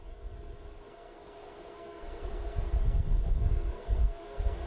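Steady machine hum made of several level tones, with an uneven low rumble under it that grows louder about two seconds in.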